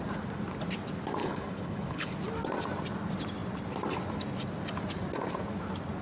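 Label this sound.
tennis racket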